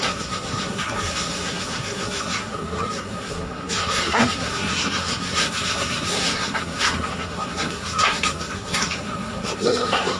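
Hands scrubbing shampoo lather into a bulldog's wet coat, giving short rubbing sounds over a steady machine hum with a faint high whine. A sharper knock about four seconds in.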